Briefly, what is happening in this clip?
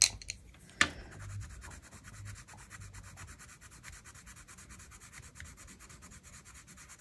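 A colored pencil rubbed back and forth on paper in quick, continuous strokes, blending one color into another.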